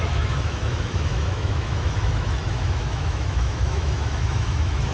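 Steady city street traffic noise with a low rumble and no distinct events.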